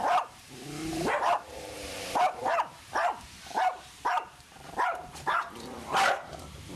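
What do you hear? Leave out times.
Dogs barking in quick runs of sharp barks, worked up by the rain.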